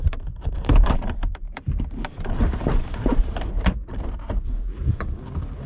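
Quick, irregular clicks, knocks and thunks with rattling in between: the Renault Twingo's fittings being handled and worked.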